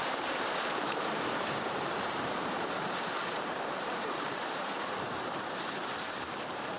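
Steady rush of river water, easing off a little towards the end.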